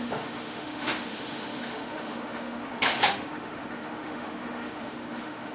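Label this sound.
salt shaker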